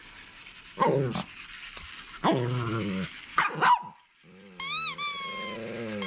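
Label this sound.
dog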